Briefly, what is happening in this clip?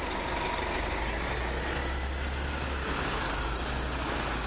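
Three city transit buses, an RTS-06, an Orion V and an Orion VII hybrid-electric, turning a corner one after another close by, their engines running loudly with a steady low rumble.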